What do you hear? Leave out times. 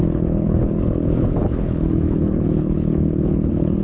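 Motorcycle engine running steadily while riding along a road, heard from on the bike.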